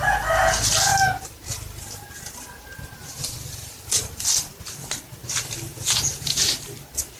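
A faint, distant rooster crowing once, lasting about a second at the start, followed by near silence with a few soft rustles about four seconds in.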